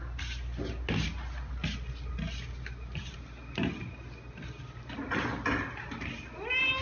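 Ragdoll cat meowing: one long meow near the end that rises and then falls in pitch. This is the cat's cry when its owner is about to go out. Several sharp clicks and knocks come before it, the loudest about a second in.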